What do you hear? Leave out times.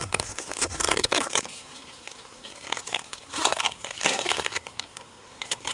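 Handling noise of a car's cabin pollen filter and its plastic frame.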